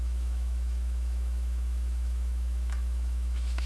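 Steady low electrical mains hum picked up by the recording microphone, with a couple of faint clicks near the end.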